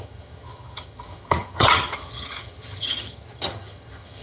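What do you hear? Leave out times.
Hard plastic toy cases and bottles clicking and knocking as they are handled and opened, with sharp clicks.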